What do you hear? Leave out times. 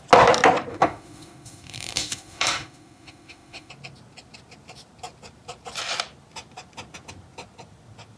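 Acrylic brush-tip marker pens being handled, with several sharp plastic clicks and knocks.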